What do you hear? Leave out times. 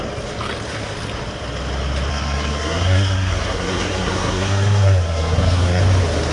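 Four-wheel-drive vehicle's engine running at low revs while driving a rough off-road track, its low note shifting up and down with the terrain.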